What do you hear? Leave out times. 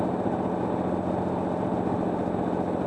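Cirrus SR22's six-cylinder piston engine and propeller droning steadily, heard from the cockpit on short final.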